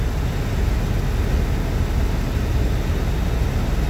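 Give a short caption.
Helicopter in steady cruise heard from inside the cabin: a loud, unbroken drone of engine and rotor, heaviest in the low end, with a faint steady high whine over it.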